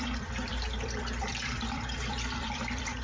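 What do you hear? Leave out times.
Water running from a bathroom tap into the sink as a shaving brush is rinsed under it, with small irregular splashes.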